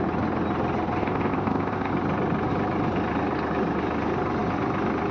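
Diesel farm tractor engine running steadily, heard up close from the driver's seat as the tractor moves slowly across a field.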